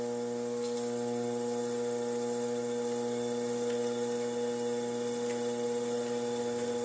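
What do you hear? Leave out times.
Steady electrical hum, several fixed tones that do not change in pitch.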